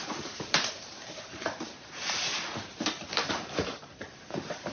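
Flaps of a large cardboard box being pulled open and folded back by hand: scattered light knocks and rustles of cardboard, with a longer scraping rustle about two seconds in.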